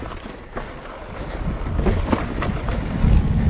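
Pole Voima mountain bike descending dirt singletrack: tyres rolling and skidding over the rutted dirt, with rattling clicks and knocks from the bike and wind on the microphone. The low rumble grows louder about halfway through.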